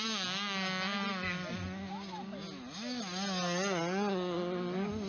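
Small junior motocross bike engines revving up and down as riders work the throttle through a tight corner; the pitch dips about two and a half seconds in and climbs again.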